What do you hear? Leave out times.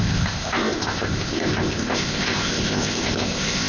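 Cherry tomatoes, garlic and vegetables sizzling as they fry in oil in a stainless steel pot, stirred with a wooden spoon that scrapes and knocks against the pot.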